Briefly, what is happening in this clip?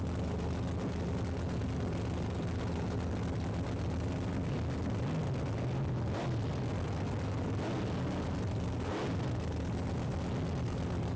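Nitro funny car's V8 idling with a loud, rough cackle through open zoomie headers.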